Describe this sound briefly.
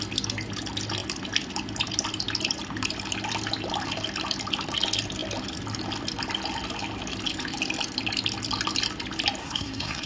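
Running water trickling and dripping, a nature water-sound track, over a steady low hum.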